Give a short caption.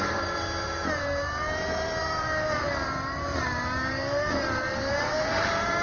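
Gaui NX4 radio-controlled helicopter in flight: a steady whine from its motor and rotors whose pitch keeps sliding up and down as it manoeuvres.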